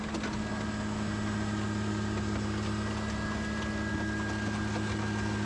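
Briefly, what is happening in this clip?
Hydraulic alligator shear's power unit running steadily.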